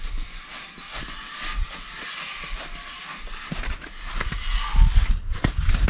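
Footsteps crunching over old snow, irregular and soft at first and growing louder about five seconds in, with wind rumbling on the microphone toward the end.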